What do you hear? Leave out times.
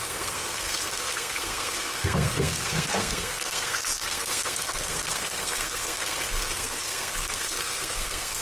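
Food frying in hot cooking oil: a steady sizzle with fine crackles throughout, and a few sharper knocks.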